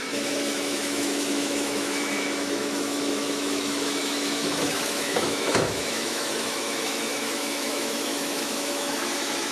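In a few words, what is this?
robot vacuum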